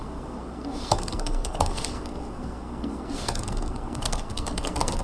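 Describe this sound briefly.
Typing on a computer keyboard in a few short bursts of keystrokes, with pauses between them.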